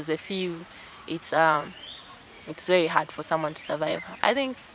The Garden Club, Lusaka, Zambia - I’ve managed to survive…
We’ve reached the garden café with Mulenga Mulenga, settling down under a tree near the fountain pont. Mulenga gives us a vivid picture of the struggles, challenges and the triumphs of a young woman in Zambia determined to survive as a visual artist….
playlist of footage interview with Mulenga
20 July 2012, 16:39